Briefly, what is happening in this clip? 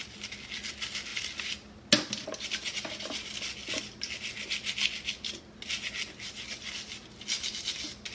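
A small stiff-bristled cleaning brush scrubbing a wet plastic comb.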